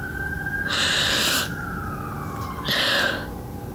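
Two sniffing breaths, about a second in and again near three seconds, from a woman who is upset in the middle of a panic attack. A faint siren wails slowly up and then down in the background.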